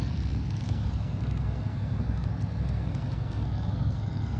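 Steady low rumble of inline-skate wheels rolling over the pier's concrete, mixed with wind buffeting the microphone.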